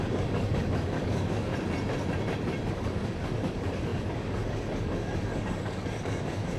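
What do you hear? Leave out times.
Freight train cars rolling past close by: a steady loud rumble and clatter of steel wheels on the rails.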